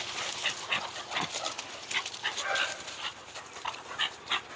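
Young Labrador, German Shepherd and Bullmastiff dogs play-fighting in a group, giving short, irregular yips and barks.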